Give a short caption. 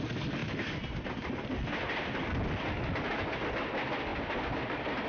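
Steady, loud rumble and rush of two trains running side by side: an express coach's wheels on the rails, heard from its open doorway, and a Central Railway suburban local train passing close on the next track.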